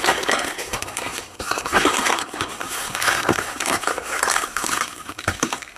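Cardboard box being opened by hand, with the brown paper bag inside rustling and crinkling as it is handled, in a dense run of sharp crackles and snaps.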